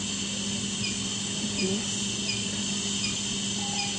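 Steady hiss of gas flowing through an Infant Flow SiPAP driver and its patient circuit, over a low steady hum, with a few faint short high chirps repeating through it.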